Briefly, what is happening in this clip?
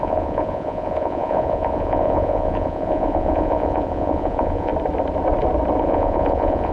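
Steady mechanical hum and low rumble of an engine or motor.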